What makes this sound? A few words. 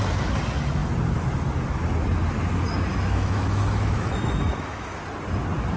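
traffic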